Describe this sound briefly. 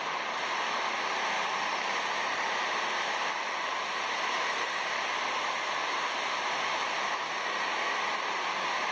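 Steady, loud din of 6.5 hp rental go-kart engines running around an indoor kart track, heard as a continuous noisy drone with no single kart standing out.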